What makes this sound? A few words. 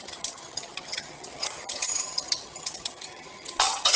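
mustard seeds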